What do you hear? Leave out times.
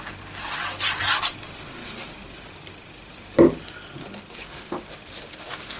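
Paper and cardstock being handled and rubbed over a craft mat.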